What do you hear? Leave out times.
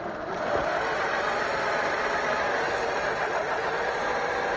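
Electric motor and geared drivetrain of an Axial SCX10 III RC crawler whining, the pitch wavering up and down with the throttle.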